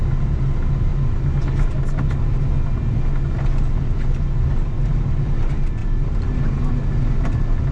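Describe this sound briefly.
Diesel engine of a snow-plowing machine with a front plow blade running steadily, a low, even drone.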